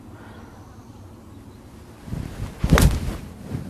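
A golf swing off fairway turf: a short whoosh of the club building about two and a half seconds in, then one sharp crack of the clubface striking the ball about three seconds in. The golfer judges the shot a quick, ugly swing and a miss.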